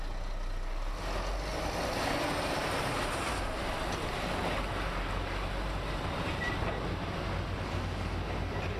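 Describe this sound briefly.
Diesel engine of heavy demolition plant running steadily.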